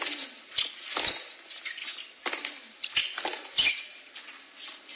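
Tennis ball struck back and forth by rackets in a rally on a hard court, with the ball's bounces in between: a series of sharp pops every half second to a second.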